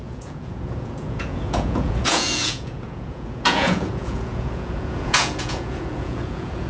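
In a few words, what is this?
power tool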